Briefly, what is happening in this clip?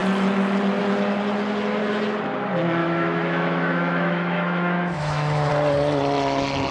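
Racing car engines on a circuit: several cars accelerating and braking through corners, their engine notes stepping up and down with gear changes and overlapping one another.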